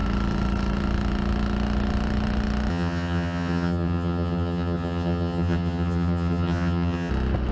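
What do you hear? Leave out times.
Morgan Super Aero three-wheeler's V-twin engine running hard at racing speed, heard from the open cockpit. The engine note shifts in pitch and dips briefly several times.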